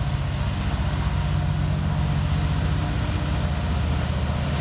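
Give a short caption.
Coal train rolling past.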